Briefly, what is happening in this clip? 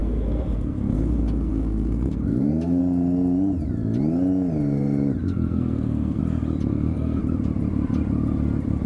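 Triumph Street Triple 675 inline-three motorcycle engine accelerating through the gears while riding.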